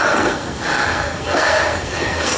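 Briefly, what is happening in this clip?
A woman breathing hard from exertion.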